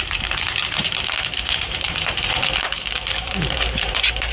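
Close-up eating sounds of a person eating rice biryani by hand from a steel plate: a steady run of quick wet clicks and smacks from chewing and from fingers working the rice.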